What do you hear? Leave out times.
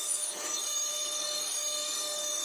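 Multi-spindle PCB CNC drilling and routing machine running: high-speed spindles give a steady whine of several high tones over the hiss of the cutters working through circuit-board panels. A few short bursts of louder cutting noise break in.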